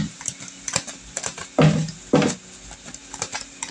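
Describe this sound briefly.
Tarot cards being shuffled by hand: an irregular run of light card clicks.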